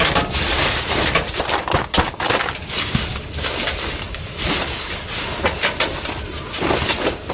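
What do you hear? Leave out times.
Nylon shell of a down sleeping bag rustling and crackling as it is pulled out of its stuff sack and spread out by hand.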